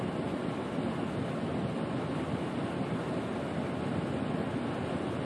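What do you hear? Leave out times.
Steady cab noise of a truck driving on a wet, snowy highway: tyres on slush and the engine, with the defroster fan blowing, all blended into one even hiss.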